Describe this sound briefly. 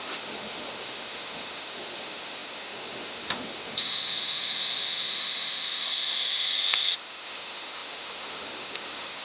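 Steady rain falling in a thunderstorm.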